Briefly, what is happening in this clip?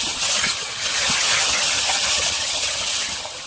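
Sliced nagaimo and maitake mushrooms sizzling in garlic butter in a frying pan while being stir-fried with chopsticks.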